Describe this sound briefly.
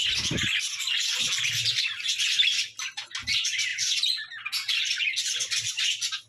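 A flock of budgerigars chattering continuously, a dense mix of warbling, chirps and squawks, with a few soft low thuds.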